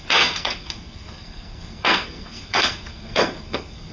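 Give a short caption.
A small black furry rabbit-shaped object tossed again and again onto a white surface, each landing a short, sharp slap.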